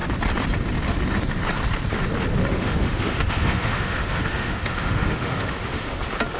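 Rushing wind on an action camera's microphone with skis scraping and chattering over packed snow on a downhill ski run.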